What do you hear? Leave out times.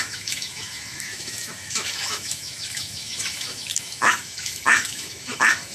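Domestic ducks quacking.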